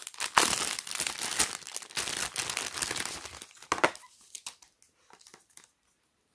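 Crinkling and rustling of a silver foil zip-lock bag being pulled open and handled, stopping about three and a half seconds in, followed by a few faint light clicks.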